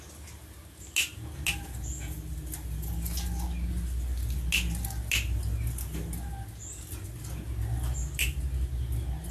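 A man's finger snaps, five sharp ones spaced irregularly a second to three seconds apart, made to coax a young spotted dove toward his hand. Under them runs a low, wavering hum.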